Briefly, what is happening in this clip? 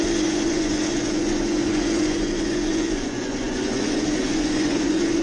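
Heng Long 1:16 RC Challenger 2 tank driving: a steady mechanical hum from its electric drive and its built-in engine-sound unit, whose pitch steps down and back up a few times with the throttle.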